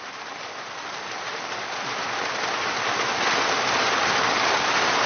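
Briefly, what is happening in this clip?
Rain falling and growing steadily heavier, an even hiss that keeps building in loudness.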